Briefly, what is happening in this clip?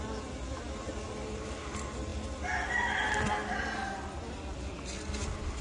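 Honey bees at a hive entrance: the steady hum of many bees buzzing.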